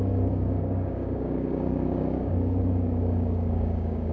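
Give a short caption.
Honda X-ADV 750's 745 cc parallel-twin engine under way. It climbs in pitch through several pulls, drops in steps as the DCT gearbox shifts, and falls away in between as the throttle is eased off.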